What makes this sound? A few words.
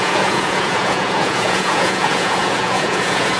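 leaf blower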